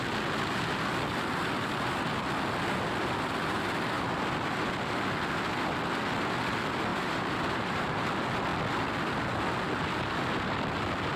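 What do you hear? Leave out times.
Steady rush of wind and road noise from a Bajaj Pulsar 220 motorcycle riding at highway speed, even and unbroken throughout.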